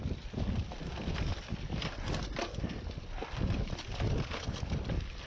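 Cyclocross bike rolling over a leaf-covered dirt singletrack: a steady rumble of the tyres and wind on the camera's microphone, broken by frequent sharp clicks and rattles as the wheels crunch through leaves and the bike jolts over bumps.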